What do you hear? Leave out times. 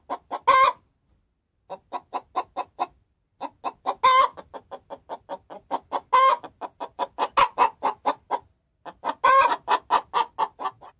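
Hen's egg-laying cackle.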